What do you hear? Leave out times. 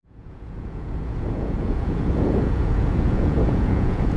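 Yamaha TMAX560 maxi-scooter on the move.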